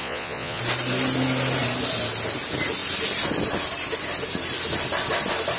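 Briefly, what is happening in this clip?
Steam cleaner lance hissing steadily as it blasts steam onto a car headlight housing, with quick crackles in the later part.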